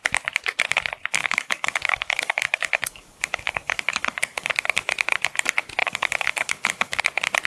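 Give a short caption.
Fast typing on a NuPhy Nos75 low-profile mechanical keyboard: a dense, continuous stream of keystroke clacks.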